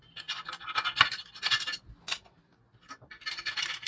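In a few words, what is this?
paint scraper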